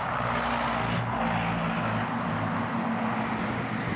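A steady engine drone, with a wash of noise that swells over the first two seconds and then eases.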